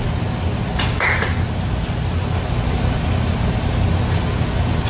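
Steady low hum and room noise at a barbecue restaurant table, with two light clicks about a second in.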